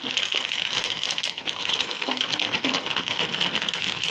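Thin plastic bag crinkling and rustling with rapid small clicks as powdered sugar is shaken out of it into a steel bowl.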